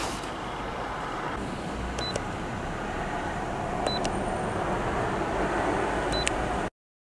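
Three short high-pitched key beeps from a Launch Creader VII+ OBD scan tool as its buttons are pressed to confirm erasing the fault codes, over a steady background noise. The sound cuts off suddenly near the end.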